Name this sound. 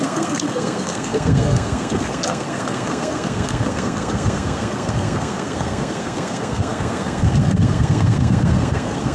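ambient noise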